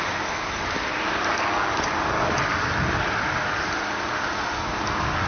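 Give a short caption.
A car passing by on the street.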